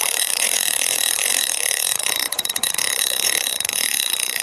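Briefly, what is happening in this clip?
Fly reel's ratchet buzzing loudly as the spool spins fast, in several spells that start and stop abruptly.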